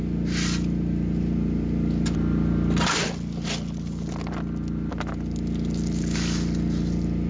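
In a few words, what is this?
shovel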